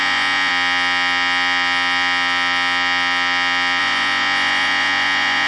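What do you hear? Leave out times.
Electric hair clippers running continuously at a steady, unchanging pitch.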